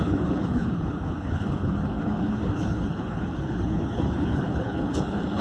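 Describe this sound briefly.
Heavy diesel engines running steadily: a Cat 980M wheel loader working with its bucket raised to load gravel into a tipper truck, with trucks idling alongside.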